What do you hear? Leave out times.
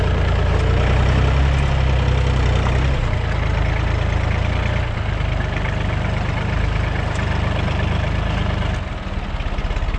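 Tractor's diesel engine running steadily as it pulls a laser land leveler across tilled soil.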